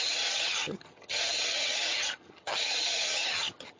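Miter saw blade, set at a 30-degree bevel, spinning and cutting into the end of a pine 4x4, a steady hiss. It comes in several short stretches separated by brief silences.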